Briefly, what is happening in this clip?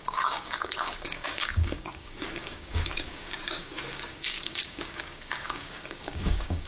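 A person biting into a piece of pizza crust and chewing it, close to the microphone: many small crackly clicks, with a few low, soft thuds.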